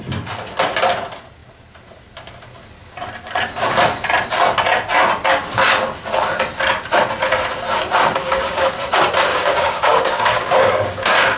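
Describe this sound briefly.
Hand tin snips cutting sheet metal along a curved marked line: rapid, repeated crunching strokes of the blades through the metal.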